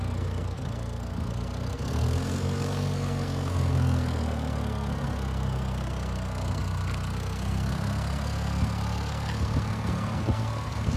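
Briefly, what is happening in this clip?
Datsun FG105 forklift's LPG-fuelled engine running.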